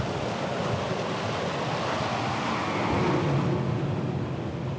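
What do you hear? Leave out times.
Steady rushing roar of airflow and aircraft engines in flight, as heard from an air-to-air camera aircraft.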